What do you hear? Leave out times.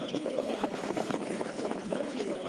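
Hoofbeats of several trotters pulling racing sulkies over a sand track, a rapid, irregular clatter as the field passes close by, with voices underneath.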